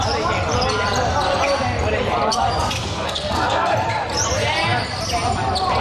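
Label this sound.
basketball game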